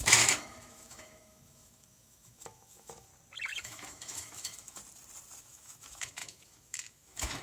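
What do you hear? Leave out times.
Budgerigar hen shifting about in a wooden nest box on wood shavings: scattered knocks and scratching on the wood, with a couple of short chirps.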